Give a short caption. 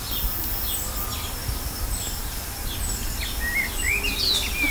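Birds calling.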